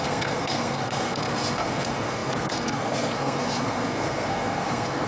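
Light, irregular clicks of a screwdriver turning and regripping the bolt through the air cleaner housing of an airhead BMW motorcycle as it is tightened down.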